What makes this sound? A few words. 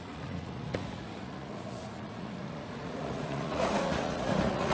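minivan engine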